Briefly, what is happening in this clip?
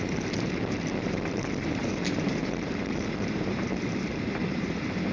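Cabin noise of a jet airliner landing: a steady roar of engines and airflow.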